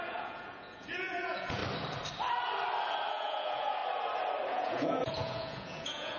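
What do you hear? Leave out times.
Indoor volleyball match sound: voices calling out, with ball hits from the rallies.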